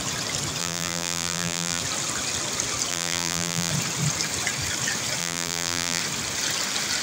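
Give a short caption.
Small woodland brook trickling and splashing over stones in little cascades, a steady water sound.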